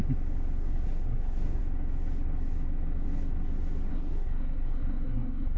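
Heavy tractor-trailer truck's diesel engine idling steadily, heard from inside the cab as a low, even drone.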